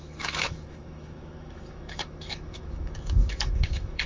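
Oracle card deck being shuffled by hand: a short riffling burst early, then a run of quick card clicks and snaps from about two seconds in, with a low handling bump among them.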